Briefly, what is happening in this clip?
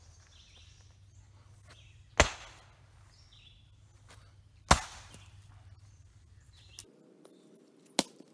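Heavy hammer blows striking a large stone to break it up: seven sharp cracks.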